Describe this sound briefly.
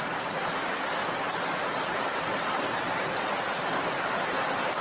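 Heavy rain falling steadily: a dense, even hiss with scattered single drop ticks.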